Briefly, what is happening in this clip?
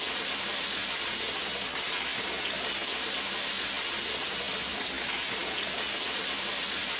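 Chicken, cashews, onion and peppers sizzling steadily in hot oil in a frying pan during a stir-fry.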